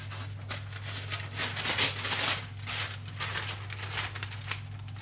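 Newspaper sheet rustling and crinkling as it is handled and unfolded, louder for a moment about two seconds in, over a steady low hum.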